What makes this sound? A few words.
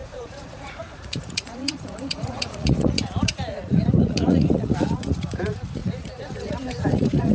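voices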